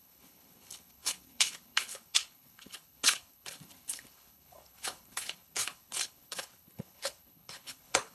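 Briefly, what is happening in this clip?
A deck of tarot cards shuffled by hand.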